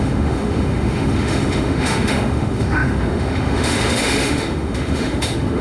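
Steady low rumbling background noise in a small restaurant, with a few brief, sharp higher sounds scattered through it.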